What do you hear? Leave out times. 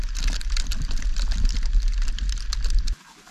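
Heavy wind buffeting on a camera microphone over a dense crackle of snow as the camera moves through deep powder.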